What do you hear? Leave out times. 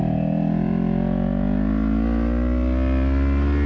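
Kawasaki Ninja 400's parallel-twin engine heard from the rider's seat, revving up through the gears, falling back in pitch as the bike slows for turns.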